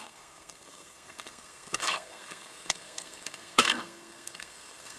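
Curry paste sizzling in a metal wok as it is stir-fried, with a metal spatula scraping and clinking against the pan a few times.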